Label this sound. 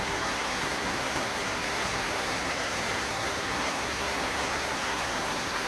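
rain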